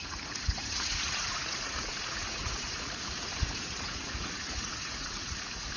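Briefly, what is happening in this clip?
Hot oil in a cast-iron skillet over a campfire, sizzling as raw potato fries go in without being dried off.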